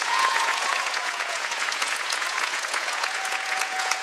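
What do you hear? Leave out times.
Audience applauding, a dense and steady clapping.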